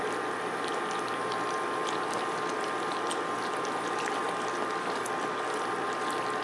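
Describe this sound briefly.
Sugar syrup boiling hard in a saucepan near the hard-crack stage, about 300 °F: a steady, dense crackle of popping bubbles. A steady high whine from the induction burner runs underneath.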